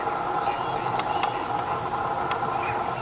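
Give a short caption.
Many short chirps and calls from small birds in a reed-bed fen, with a few sharp ticks, over a steady hum.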